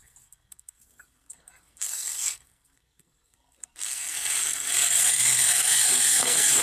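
Corded electric drill boring into a hardwood plank, the bit cutting and throwing out wood chips. It starts about three and a half seconds in after a brief whir a couple of seconds earlier, and gets louder as it bears into the wood for the last two seconds.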